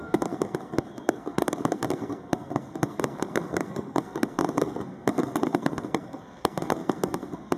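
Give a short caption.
Aerial fireworks bursting in a dense, continuous barrage: many rapid sharp bangs and crackles overlapping.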